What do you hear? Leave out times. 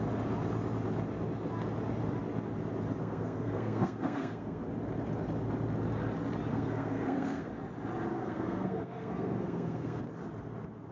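NASCAR race truck V8 engines idling steadily, a deep even rumble.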